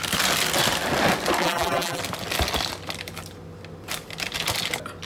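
Plastic cereal-bag liner crinkling as it is handled and opened, then quieter rustling and a few light clicks as cereal puffs are scooped into a measuring cup.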